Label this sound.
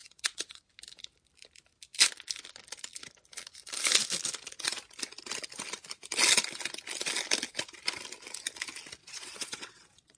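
card pack wrapper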